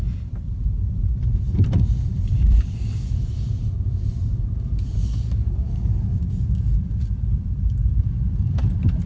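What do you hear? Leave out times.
Low road and tyre rumble inside a Tesla's cabin as it drives slowly, with scattered knocks and thumps.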